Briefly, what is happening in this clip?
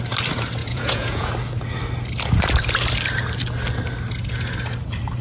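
A freshly landed coho salmon thrashing on wet mud in shallow water, giving a few sharp slaps and splashes.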